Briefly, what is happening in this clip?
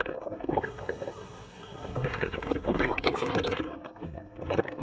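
Scuba diver's regulator exhaling bubbles underwater.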